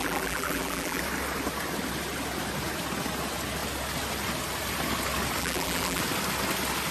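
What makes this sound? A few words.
waterfall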